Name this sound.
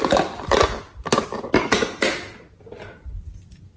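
plastic mould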